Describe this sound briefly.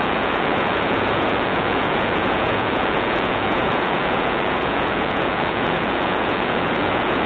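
Floodwater rushing steadily, a loud, even roar of water.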